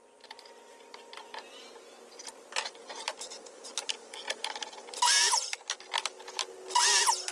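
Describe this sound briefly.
Handling noise at a miter saw: clicks and several sharp knocks as a wood blank, a combination square and a hold-down clamp are handled and set in place.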